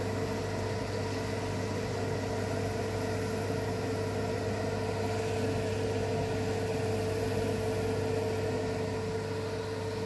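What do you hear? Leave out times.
Coffee roaster running with a steady mechanical hum and a constant whine, as its stirring arm sweeps the beans round the cooling tray.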